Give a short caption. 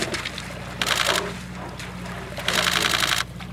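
Brown bears fighting.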